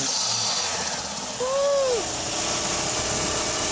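Turbocharged 2.4-litre four-cylinder engine of a Chrysler PT Cruiser running, louder for the first second and then settling to a steady idle. A brief whistle that rises and falls comes about two seconds in.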